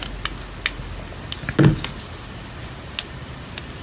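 A few faint, scattered clicks, one louder about two seconds in, from a Spyderco Dragonfly G10 folding knife and a small precision driver being handled while the knife's pivot screw is adjusted.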